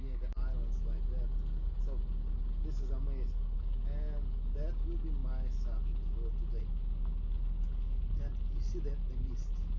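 Steady low drone of a boat's engine under way, with people's voices talking over it at intervals.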